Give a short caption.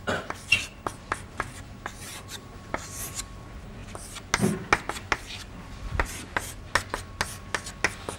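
Chalk writing on a chalkboard: a faint, irregular run of quick taps and short scratchy strokes as words and an equation are chalked up.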